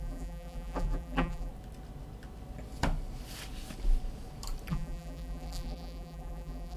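A handful of faint, irregular clicks over quiet room tone.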